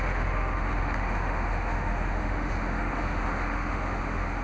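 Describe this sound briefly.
The 4.7-litre PowerTech single-overhead-cam V8 of a 2002 Jeep Grand Cherokee idling steadily, heard from the exhaust.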